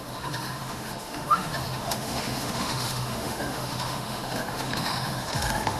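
Hand-cranked meat grinder being turned, its auger working raw fish fillets through the cutting plate with a wet squelch and a mechanical grinding rattle. A sharp click comes just before the end.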